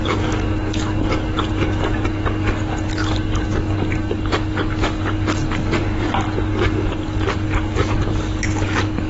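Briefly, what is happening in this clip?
Close-miked chewing by a person eating by hand: many small wet mouth clicks and smacks.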